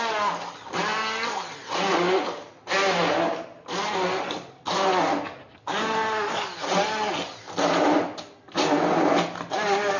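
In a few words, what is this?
hand blender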